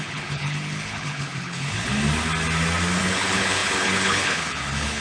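Polaris two-stroke ATV engine revving up about two seconds in and held at high revs for a couple of seconds while the tyres spin on the concrete floor in a burnout, then dropping back near the end.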